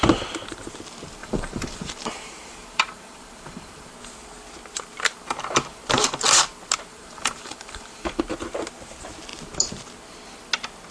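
Scattered clicks and clinks of sockets, wrenches and bolts being worked on an engine case, with one louder clank a little past halfway.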